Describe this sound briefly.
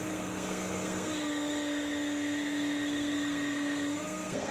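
Trawler's deck machinery running steadily as the net drum winds the trawl net aboard.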